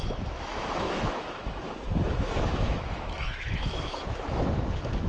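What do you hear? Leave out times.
Choppy lake water lapping and washing over weedy shallows at the shore in irregular surges, with strong wind buffeting the microphone.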